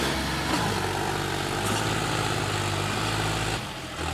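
John Deere 5210 tractor's three-cylinder diesel engine running hard as the tractor rears up onto its rear wheels in a wheelie. The engine sound drops briefly near the end, then comes back loud.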